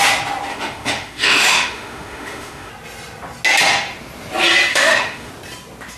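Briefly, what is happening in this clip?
CNC-cut diorama panels and tubing handled on a wooden tabletop: scattered knocks, clicks and scrapes as parts are picked up and set down.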